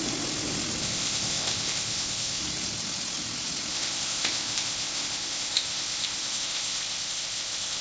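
Steady sizzle of a marinated mutton kebab frying in a little oil in a hot frying pan.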